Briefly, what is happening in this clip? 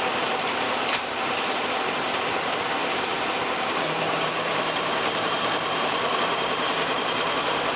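Metal clanks and knocks as a tool holder is handled and fitted into a mill's spindle.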